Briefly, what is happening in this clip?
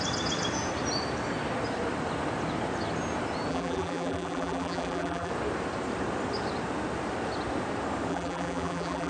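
Steady low rumble of a diesel freight locomotive and its train creeping slowly toward the camera at a distance.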